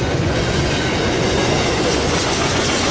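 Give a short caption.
Double-stack intermodal well cars rolling past at speed.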